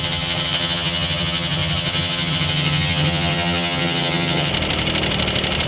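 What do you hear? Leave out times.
Off-road ATV engine running as it rides along, its pitch rising and falling with the throttle.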